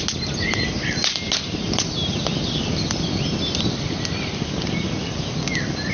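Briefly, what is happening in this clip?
Wood fire of split kindling crackling, with irregular sharp snaps and pops over a steady low rush.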